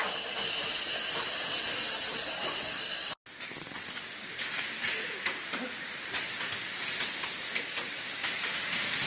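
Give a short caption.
Steam hissing from a heritage steam train.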